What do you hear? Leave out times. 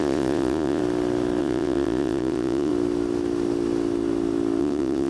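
Motorcycle engine running steadily at cruising speed on the road.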